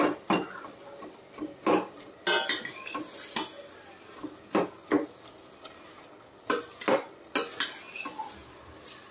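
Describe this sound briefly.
Metal spoon stirring and scraping shallots, onions and tomatoes frying in a stainless steel pot, clanking against the pot in irregular clusters of strikes over a faint sizzle of the sauté.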